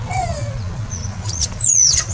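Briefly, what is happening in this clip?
Young long-tailed macaque giving shrill squeals with quick pitch slides.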